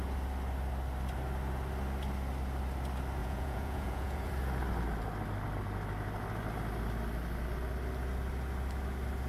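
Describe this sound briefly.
Light aircraft's piston engine heard from inside the cabin, running steadily.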